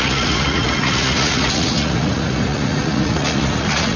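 Steady low mechanical rumble of commercial bakery kitchen equipment, with a few faint knocks.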